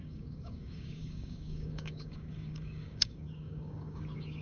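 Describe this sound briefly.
Kayak being paddled: a sharp knock now and then, as the paddle strikes the plastic hull, over a low steady hum, with faint bird chirps.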